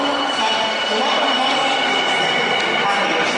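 Tokyu 5050 series electric train departing an underground station platform, its motors and wheels running as it pulls away, with a steady high tone.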